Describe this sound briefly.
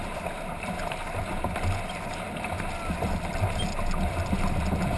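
A sprint kayak under way heard from a camera on its deck: water rushing and splashing along the hull and from the paddle strokes.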